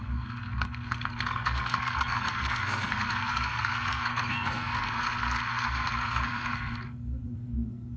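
Ballpark crowd applauding, a dense clatter of clapping that swells and holds, heard through a TV speaker recorded on a phone with a low steady hum beneath. It cuts off suddenly near the end.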